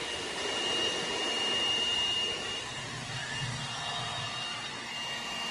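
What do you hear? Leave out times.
Milwaukee M18 cordless blower running steadily, a rush of air with a constant high motor whine, blowing water off a wet boiler control.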